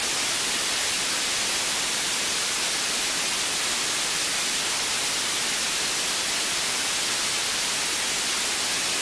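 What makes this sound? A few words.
tape hiss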